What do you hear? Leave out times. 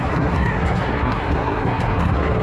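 Distant, indistinct voices of players and spectators calling out across a soccer field, over a steady low rumble.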